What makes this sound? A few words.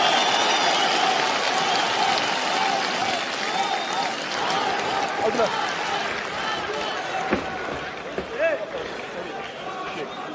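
horn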